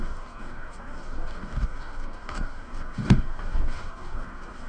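A stack of hockey trading cards being flipped through by hand: cards sliding against each other with soft papery rustles and ticks, one louder tap a little over three seconds in, over a steady faint hiss.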